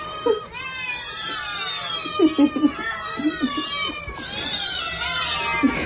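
Many caged cats meowing at once, their calls overlapping at different pitches; the sound cuts off suddenly near the end.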